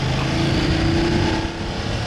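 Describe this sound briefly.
Motorcycle engine accelerating through the gears.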